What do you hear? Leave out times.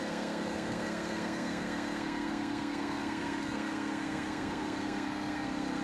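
Phatmoto Rover gas bike's small four-stroke engine running steadily while riding.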